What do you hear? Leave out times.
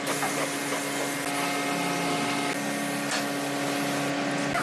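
Gravity-feed air spray gun hissing steadily as it sprays finish onto pine wood, over a steady low hum.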